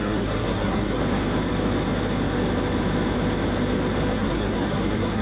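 Steady mechanical drone of a machine running, loud and even throughout, with a low hum and a steady mid-pitched tone in it.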